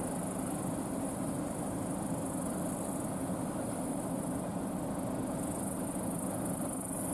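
New Holland CR10.90 twin-rotor combine harvester running steadily under load while harvesting barley, heard as a low, even rumble. A steady high chirring of insects from the field runs over it.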